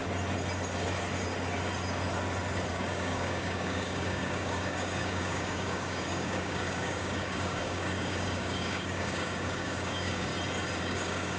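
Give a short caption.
Borewell drilling rig running while drilling: a loud, steady mechanical din with many high whining tones over a low drone.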